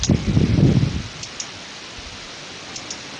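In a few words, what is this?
computer mouse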